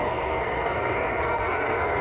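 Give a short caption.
Panasonic RF-B300 shortwave receiver playing the RWM Moscow time signal in lower sideband.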